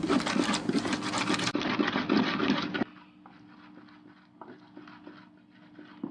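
Pestle grinding chopped pepper, onion and stinking fish in a grinding bowl: a quick run of wet scraping strokes for about three seconds, then it cuts off to quiet with a few faint ticks.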